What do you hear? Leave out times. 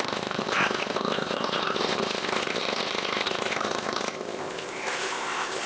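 A small motorboat's engine running at a steady pitch as it passes.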